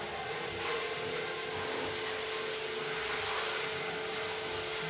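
Car-wash machine's electric motor running steadily: a constant hum with one steady mid-pitched tone over a noisy hiss.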